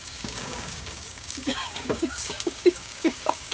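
Zucchini and onion sizzling in two frying pans. About halfway through, a quick run of short squeaky chirps, each dropping in pitch, comes in over the sizzle.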